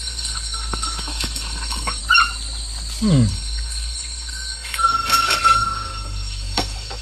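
Birds whistling and chirping over a steady high drone, with a short downward-falling cry about three seconds in and a few light footstep clicks.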